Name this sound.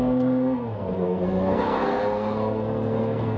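car engine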